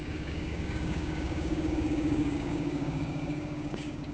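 PKP SM42 diesel shunting locomotive's engine running as it passes close by: the engine note swells to its loudest a little after halfway, then fades as the locomotive moves away. A single sharp click near the end.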